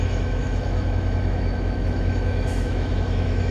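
Diesel locomotive of an NJ Transit commuter train running steadily: a deep, even throb pulsing about four to five times a second, with a thin steady whine above it.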